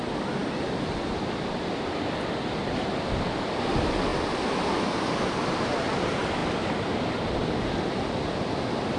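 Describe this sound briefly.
Ocean surf washing onto the beach in a steady rush.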